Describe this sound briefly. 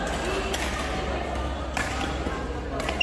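Badminton rally: rackets striking a shuttlecock with sharp cracks.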